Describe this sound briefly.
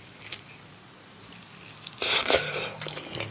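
Close-miked eating of yangnyeom (sweet-spicy sauced) fried chicken with rice: chewing, biting and crunching with many small wet mouth clicks and smacks.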